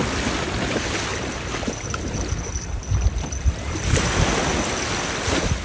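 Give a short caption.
Small waves washing onto a sandy beach.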